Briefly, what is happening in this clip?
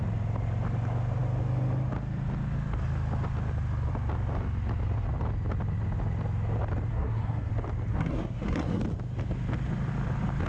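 2008 Victory Vision's V-twin engine running steadily at road speed, heard under heavy wind buffeting on a helmet-mounted camera's microphone.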